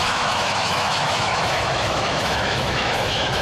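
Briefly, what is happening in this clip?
Sea Harrier jump jet's Rolls-Royce Pegasus engine at full throttle, a steady, loud jet roar on the takeoff run and climb-out.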